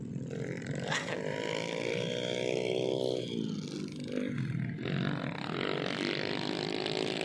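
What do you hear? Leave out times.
Small motorcycle engine revving and labouring under a load of rice-grain sacks in soft paddy ground, its pitch rising and falling as the throttle is opened and eased.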